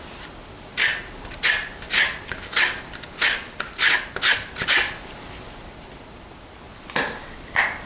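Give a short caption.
Close-up kitchen prep sounds around a glass mixing bowl.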